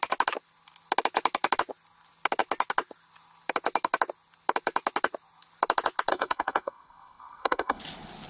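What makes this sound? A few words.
clicking mechanism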